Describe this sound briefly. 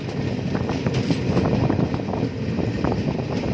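Passenger train coach running at speed, heard from its open door or window: a steady rumble of wheels on the rails with frequent sharp clicks and rattles.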